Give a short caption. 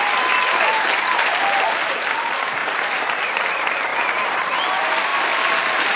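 Large audience applauding steadily, with a few voices calling out over it.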